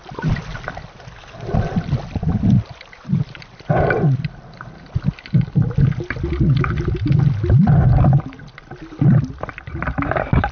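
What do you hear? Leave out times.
Water sloshing and gurgling against an underwater camera on a freediver, coming and going in uneven muffled surges.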